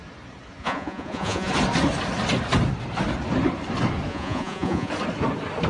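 A steel truss bridge collapsing under a lorry loaded with an excavator: a sudden sharp crack about a second in, then loud, continuous crashing and clattering of steel as the bridge and truck fall.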